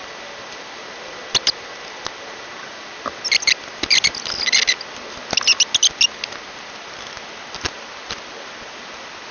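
Small hand-held blade cutting and paring a small workpiece: a few sharp clicks, then two quick flurries of crisp cutting and scraping strokes in the middle, then a few scattered clicks.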